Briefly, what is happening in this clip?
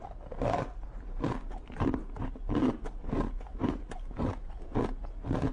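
Crumbly frozen ice being bitten and chewed close to the microphone.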